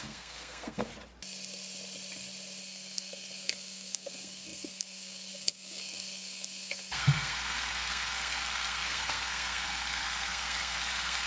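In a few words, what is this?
food preparation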